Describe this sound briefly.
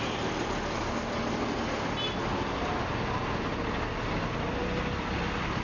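Heavy diesel truck engine running as a Hino tanker truck creeps past at close range.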